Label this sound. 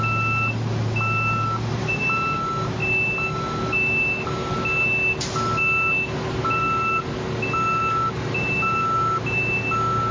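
truck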